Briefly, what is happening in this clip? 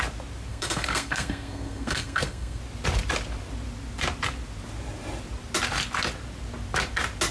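Paint marker tip tapping down on the card again and again as paint dots are dabbed on: irregular light clicks, often a few close together, with short pauses between.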